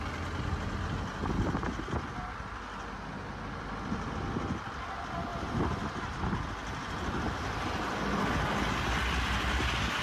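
Road vehicle under way: a steady low engine rumble with tyre and road noise, and a few short knocks and bumps. The noise grows louder and hissier about two-thirds of the way through.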